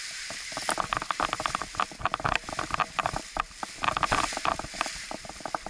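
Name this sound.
wind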